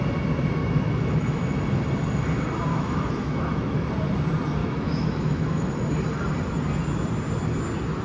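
Seoul Subway Line 9 electric train running into an underground station as it arrives, a steady rumble of wheels and running gear with a faint high whine.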